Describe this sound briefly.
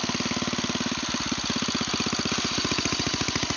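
Single-cylinder Briggs & Stratton Model A engine on a 1937 Stearns mower running steadily, with fast, even firing beats.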